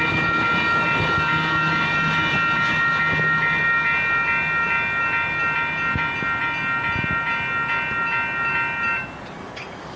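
Railroad grade-crossing warning bell ringing with rapid, evenly repeated strokes, and the rumble of a passing Amtrak Capitol Corridor train fading away beneath it. The bell stops abruptly about nine seconds in.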